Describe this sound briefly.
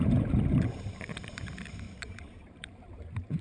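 Scuba diver breathing through a regulator underwater.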